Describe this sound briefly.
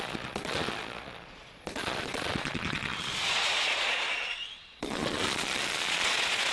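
Grand Slam GS2352GB multi-shot firework cake firing.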